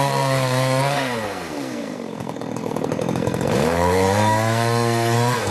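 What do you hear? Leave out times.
Stihl MS 382 two-stroke chainsaw running at high revs as its chain cuts through a log.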